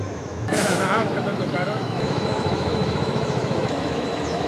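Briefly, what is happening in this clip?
Outdoor ambience with distant voices of people talking.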